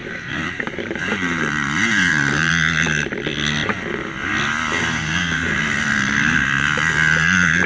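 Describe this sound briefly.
Motocross dirt bike engines revving on the track, their pitch rising and falling again and again as the riders accelerate toward and over the jumps.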